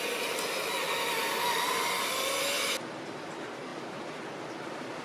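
Traxxas TRX-4 Bronco RC crawler's electric motor and gearbox whining as the truck drives, the whine rising slightly in pitch just before it cuts off abruptly about two and a half seconds in. What remains is a steady rushing of flowing river water.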